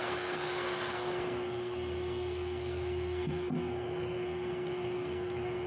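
Hot air rework station blowing with a steady hiss that stops about a second in, leaving a steady hum. Two light taps of metal tweezers on the circuit board come just past halfway.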